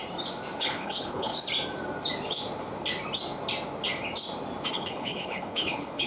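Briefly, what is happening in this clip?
Long-tailed shrike (cendet) singing: a string of short, sharp chirping notes.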